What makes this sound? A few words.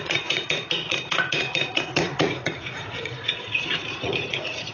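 fork whisking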